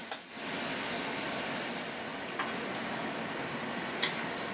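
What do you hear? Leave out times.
Squid and seafood stir-frying in a wok with a metal spatula: a steady hiss with occasional sharp clinks of the spatula against the wok.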